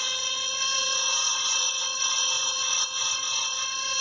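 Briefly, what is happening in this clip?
Dremel rotary tool with a small grinding stone running at high speed, grinding steel with a steady high-pitched whine that dips slightly in pitch under load.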